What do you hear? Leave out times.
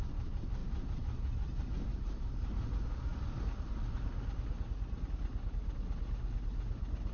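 Low, steady rumble inside a motorhome's cab as it creeps over the ridged steel vehicle deck of a roll-on/roll-off ferry, the engine running and the body jolting over the deck's ridges.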